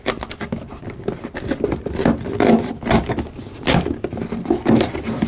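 Cardboard toy-set box being torn open at its perforated flap: an irregular run of sharp cracks, snaps and rustles of cardboard, with the loudest snaps a little past the middle.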